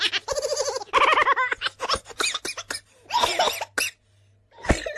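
A man laughing hard in quick, pulsing bursts of voice, broken by short gaps.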